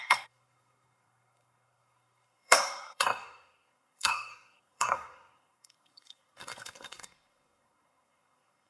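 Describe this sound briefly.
Kitchen handling sounds in separate bursts with silence between: knocks, scrapes and clinks of utensils against ceramic bowls and plates.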